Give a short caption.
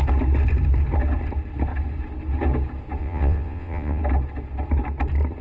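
Strong wind rumbling on the microphone over the rush and splash of water along a Nacra 5.8na sailing catamaran's hulls as it sails fast. The rumble swells and eases in gusts.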